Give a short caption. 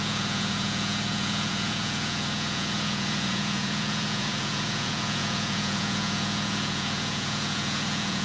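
Miele W5873 Edition 111 front-loading washing machine in its final spin, the drum turning at speed with a steady humming drone.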